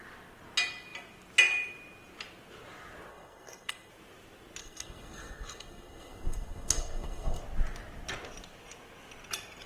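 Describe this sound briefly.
Scattered metallic clinks and taps of hand tools, a size 17 socket being worked on a motorcycle engine's oil drain cap bolt.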